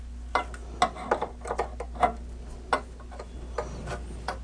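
Pliers tapping and prying at a small C-clip on a radio's brass tuning shaft: faint, irregular light metallic ticks, some in quick succession and others about a second apart, as the clip is worked loose.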